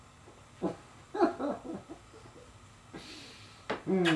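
Alaskan Malamute making short, low, drawn-out vocalizations while being hugged: one about a second in and a louder one near the end that slides down in pitch, with a breathy huff just before it.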